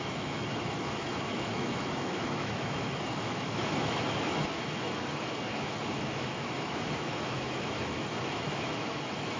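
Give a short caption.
Steady din of food-processing factory machinery.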